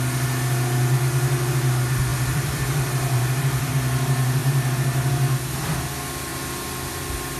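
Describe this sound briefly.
Futura Millennium touchless car wash equipment running: a steady mechanical hum with a hiss.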